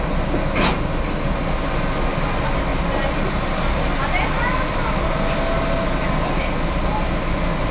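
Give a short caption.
Cercanías commuter train heard from inside, slowing alongside a station platform and standing there: steady running and machinery noise.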